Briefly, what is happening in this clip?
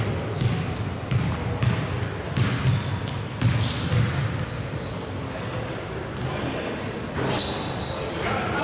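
Pickup basketball game on a hardwood gym floor: the ball bouncing as it is dribbled and sneakers squeaking, with players calling out to each other in a large, echoing hall.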